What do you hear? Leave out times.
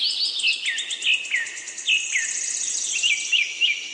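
Birdsong.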